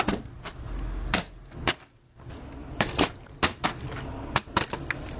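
A plastic water bottle being flipped and knocking against a stone countertop, heard as a dozen or so short, sharp clicks and knocks at irregular intervals, with a cluster around the middle.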